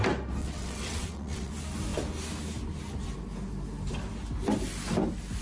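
A plastic extension power strip and its cord being handled and set down on a wooden workbench: a clunk at the start, then two knocks about half a second apart near the end.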